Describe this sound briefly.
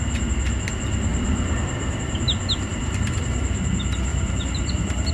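Newly hatched bantam chicks peeping.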